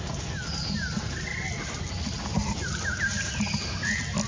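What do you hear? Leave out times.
Short high chirping calls, several in quick runs of three or four, with a few soft knocks, over a steady low outdoor rumble.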